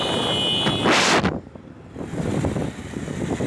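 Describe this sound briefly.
Wind buffeting a phone's microphone on a moving motorcycle, mixed with the running of motorcycle engines alongside.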